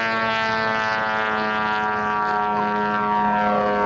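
The 150cc petrol engine and propeller of a giant-scale radio-control Extra 330L aerobatic plane, running at steady power in flight. It makes a loud, even drone that holds one pitch.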